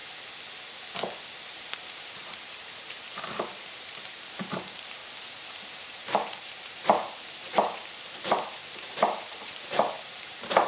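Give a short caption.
Vegetables sizzling in a frying pan on a gas hob, a steady hiss, with runs of sharp knocks from a knife chopping onion on a cutting board.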